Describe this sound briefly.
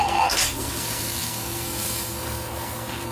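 Ignition of a carbon disulfide and nitrous oxide vapour mixture in a capped test tube.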